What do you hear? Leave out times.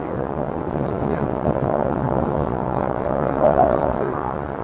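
Strong wind buffeting the camera microphone.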